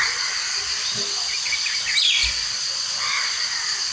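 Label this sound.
crow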